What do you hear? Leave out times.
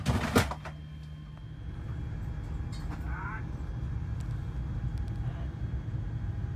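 Aircraft cabin ambience: a steady low hum.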